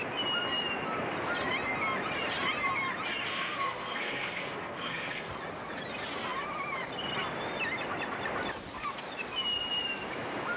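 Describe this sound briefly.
A flock of gulls calling, many short overlapping cries, over a steady rush of surf.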